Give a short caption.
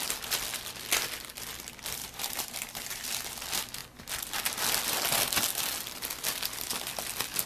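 Clear plastic packaging bags crinkling and rustling as an action figure and its wrapped parts are pulled out of them, with sharp crackles throughout.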